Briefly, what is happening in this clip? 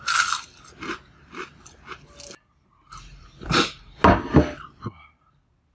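Crispy deep-fried fish skin crunching between the teeth.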